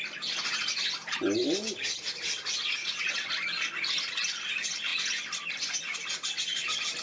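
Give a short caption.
A flock of budgerigars chattering without a break, a dense mix of high warbles, chirps and squawks.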